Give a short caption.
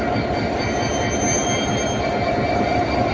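GBRf Class 66 diesel locomotive's turbocharged two-stroke V12 engine working hard as it pulls away with a freight train, its pitch rising slowly as it gathers speed and growing louder as it passes close. A few brief high squeals cut through along the way.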